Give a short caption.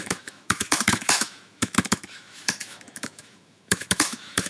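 Typing on a computer keyboard.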